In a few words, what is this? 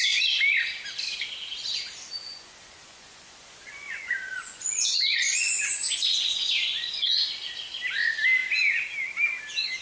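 bird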